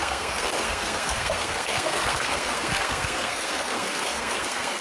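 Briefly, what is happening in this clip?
Muddy creek water rushing through a breach opened in a beaver dam: a steady churning, gurgling flow as the dammed water drains out.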